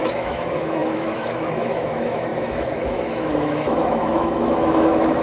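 Handheld immersion blender running steadily in a stainless pot, pureeing thick cooked pinto beans into refried beans. Its motor pitch shifts slightly as it works through the mix.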